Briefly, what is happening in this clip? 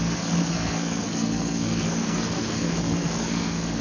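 Motorboat engine running steadily at speed.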